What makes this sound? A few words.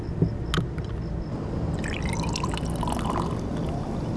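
cola pouring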